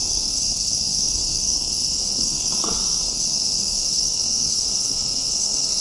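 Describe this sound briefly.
Steady, high-pitched chorus of insects droning without a break, with a few faint clicks here and there.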